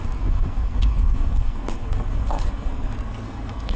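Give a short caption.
Eating at a table: a few separate sharp clicks and light scrapes from a spoon, bowls and leafy greens being handled, over a steady low rumble.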